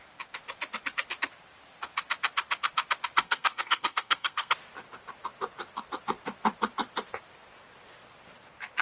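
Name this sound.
felting needle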